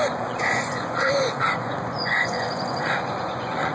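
Short, high animal cries from a dog-and-groundhog fight: two arched squeals in the first second and a half, with brief scattered squeaks through the rest.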